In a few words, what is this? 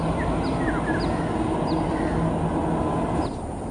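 bulbul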